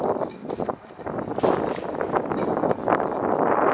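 Wind buffeting the camera's microphone in a steady rumble, with a few brief sharp knocks.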